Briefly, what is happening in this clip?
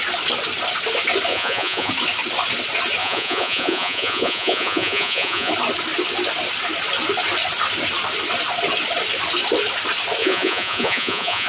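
Steady heavy rain, with a dense scatter of close drops splashing over an even hiss.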